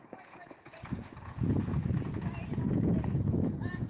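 Hoofbeats of a carriage-driving horse team, growing loud about one and a half seconds in.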